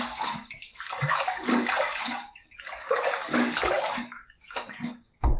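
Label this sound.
water splashing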